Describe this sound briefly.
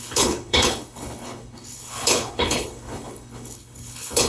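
Leg extension attachment of a home weight bench, loaded with weight plates, clunking with each repetition.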